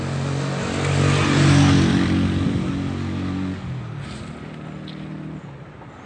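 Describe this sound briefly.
A motor vehicle passing close by on the street.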